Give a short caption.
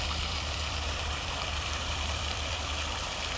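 A steady low rumble and hiss of wind buffeting the microphone, swelling and easing at times.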